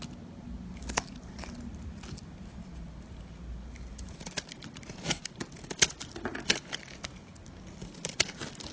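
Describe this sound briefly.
A utility-knife blade cutting and shaving a bar of dry soap, with irregular crisp crackling and crunching as curls and chunks break off.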